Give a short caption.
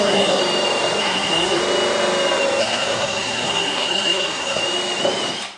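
Cordless drill running a 1¾-inch hole saw through the wall of a plastic sprayer tank.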